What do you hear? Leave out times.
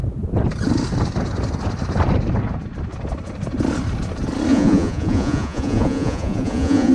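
Dirt bike engine revving up and down with the throttle while riding over rough trail.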